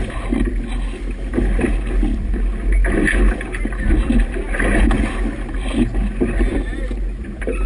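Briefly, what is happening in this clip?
Choppy river water slapping and splashing against the hull of a boat under way: irregular splashes over a steady low rumble.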